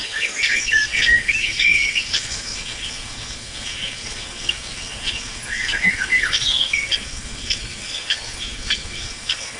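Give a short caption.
A chorus of birds calling: many quick, repeated chirps and ticks, with scattered short whistled calls that rise and fall in pitch.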